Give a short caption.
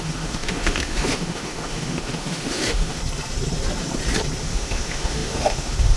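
Water running steadily from a hose over a fish-cleaning table, a constant hiss, with a few short clicks scattered through it.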